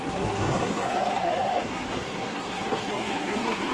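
Small waves washing up and breaking on a sandy beach, with wind buffeting the microphone. A short wavering call rises over the surf about a second in.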